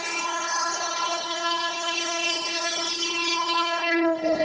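Indian Railways locomotive horn held in one long blast as a train approaches and passes; the pitch sags and then drops sharply about four seconds in, when the rush and rumble of the passing train take over.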